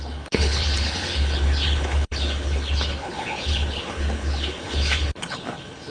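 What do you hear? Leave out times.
Outdoor ambience: birds chirping over a steady low rumble, with a couple of short sharp clicks.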